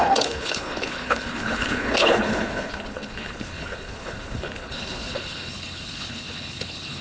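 Road bicycle riding: wind and tyre noise with a few sharp clicks, the loudest about two seconds in. From about five seconds in, a fainter steady hum takes over.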